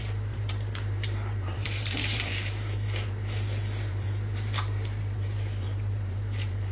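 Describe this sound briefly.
Close-miked eating of crab: sucking and picking meat out of the shell.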